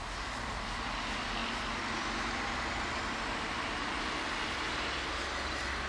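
DR class V100 (112/202) diesel-hydraulic locomotive approaching under power. Its engine runs as a steady din that grows slowly louder, with a faint whine rising in pitch.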